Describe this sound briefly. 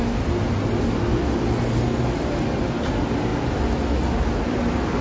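Steady low rumble and noise of a vehicle in motion.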